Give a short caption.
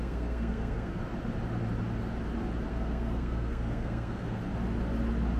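Steady low hum of a stopped Hankyu electric commuter train standing at the platform with its doors open, its onboard equipment and air conditioning running.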